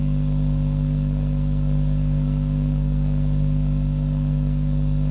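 Steady electrical hum and hiss from the recording: a constant drone made of several fixed low tones under a layer of hiss, unchanging throughout. A man's voice starts right at the very end.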